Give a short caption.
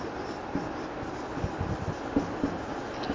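Marker writing on a whiteboard: faint scratching with light, irregular taps as the letters are formed.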